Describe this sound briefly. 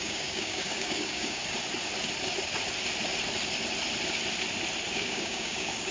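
Fast-flowing water rushing steadily down a narrow canal.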